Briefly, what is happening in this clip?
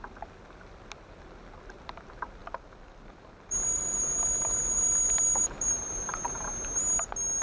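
Light drizzle pattering, with scattered drips clicking. High, thin hazel grouse whistles come through it.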